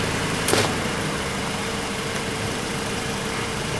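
A car engine idling steadily, with one sharp click just under a second in.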